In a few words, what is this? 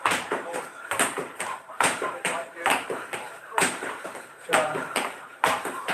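footsteps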